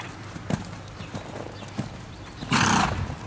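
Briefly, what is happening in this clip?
Hoofbeats of a ridden horse moving around a sand arena, a steady run of soft thuds.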